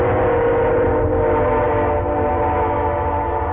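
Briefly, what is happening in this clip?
Train horn sounding one long, continuous chord of several tones over the low rumble of the passing train.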